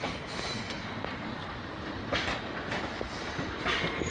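Railway station train noise: a steady rumble with a few sharp, irregular clicks and knocks, the loudest near the end.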